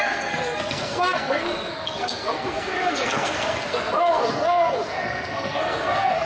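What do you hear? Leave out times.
Live sound of a basketball game in a large gym.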